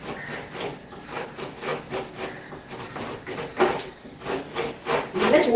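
Half a coconut being scraped on a hand coconut grater in rhythmic rasping strokes, about three a second, louder near the end.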